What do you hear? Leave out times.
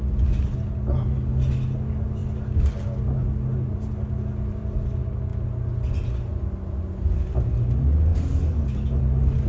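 Cummins ISL diesel of a 2005 New Flyer D40LF city bus, heard from inside the passenger cabin: idling steadily.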